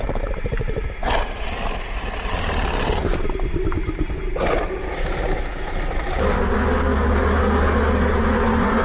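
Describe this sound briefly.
Low steady rumble of sound-design ambience.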